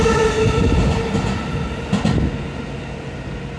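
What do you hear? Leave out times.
E235 series 1000 electric train departing: its traction motors give a whine of several tones that rises slowly in pitch as the train gathers speed, over the rumble and clatter of its wheels on the rails.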